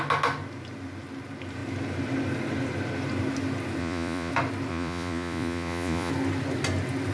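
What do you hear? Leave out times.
Raw mango pieces sizzling steadily in hot mustard oil in a metal kadai as ground spices are added.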